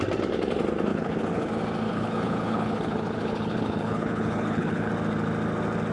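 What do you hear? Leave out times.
Exmark Commercial 30 push mower's Kawasaki FJ180 engine being pull-started cold on choke after sitting all winter.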